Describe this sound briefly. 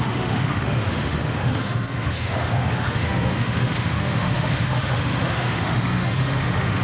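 Street traffic noise: motorcycle and auto-rickshaw engines running steadily, with a few short horn toots and the voices of a walking crowd.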